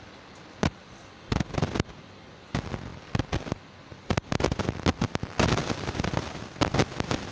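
Irregular sharp bangs and crackles: a few scattered ones in the first half, then coming thick and fast from about halfway through.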